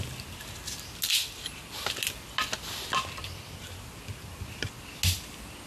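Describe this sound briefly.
Machete blade chopping into and splitting short lengths of green branch wood into kindling: sharp, separate chops in irregular clusters with pauses between.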